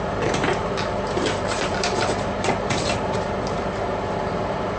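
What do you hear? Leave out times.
Steady low kitchen hum with scattered faint clicks.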